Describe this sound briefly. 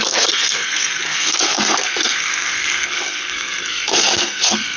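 Sheets of lined notebook paper crinkling and rustling as hands press them into a metal steaming pot to line it, a dense run of irregular crackles.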